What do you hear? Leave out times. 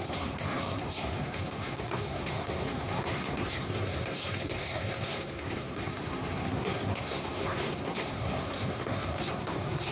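A spatula scraping and tapping against a non-stick kadai as scrambled egg with onion and chilli is stirred.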